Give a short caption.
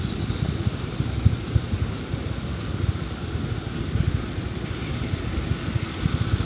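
Street traffic running steadily on the road beside the sidewalk.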